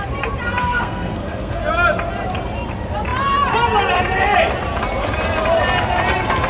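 Spectators talking in a tennis arena crowd, several voices over a steady murmur, with a few sharp clicks.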